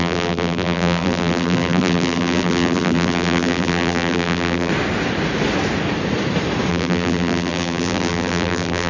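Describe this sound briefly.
Freight train cars rolling past close by: a steady rumble of steel wheels on rail with a clattering clickety-clack as the empty centerbeam flatcars and boxcars go by.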